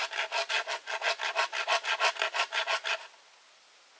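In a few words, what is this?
hand saw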